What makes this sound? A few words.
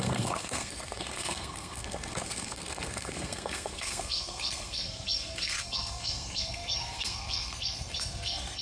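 bird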